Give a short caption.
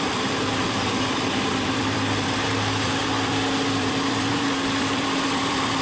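Diesel engines of heavy MAN TGS 40.440 trucks running at a low, steady pitch, growing steadily louder as the trucks approach.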